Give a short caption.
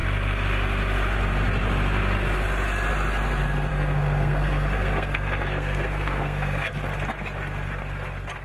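Claas Arion 550 tractor's four-cylinder diesel engine running steadily under load while pulling a plough, with soil and stubble crunching under the tyres.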